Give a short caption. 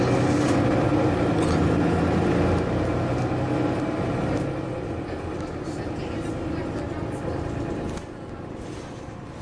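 A Mercedes-Benz Citaro bus heard from inside the saloon, its diesel engine and drivetrain running as the bus pulls away and gathers speed.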